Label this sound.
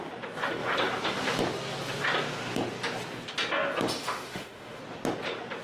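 dough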